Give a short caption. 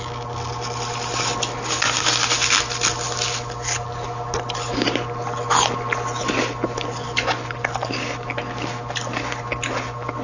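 Close-up mouth sounds of eating santol fruit: biting and chewing the soft white pulp off the rind segments.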